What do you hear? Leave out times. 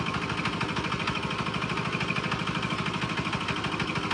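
Diesel engine of a David Bradley walk-behind tractor running after a cold start.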